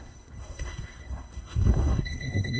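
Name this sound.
metal detector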